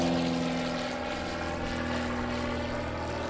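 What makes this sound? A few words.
propeller plane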